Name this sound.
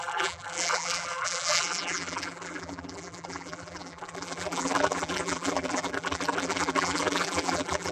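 straw slurping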